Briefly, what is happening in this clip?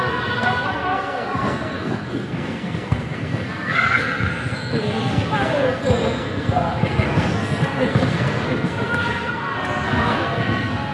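A basketball bouncing on a wooden sports-hall floor, irregular knocks echoing in the large hall, over the chatter and calls of players' voices.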